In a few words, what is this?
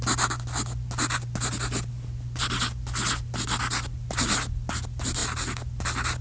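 drawing strokes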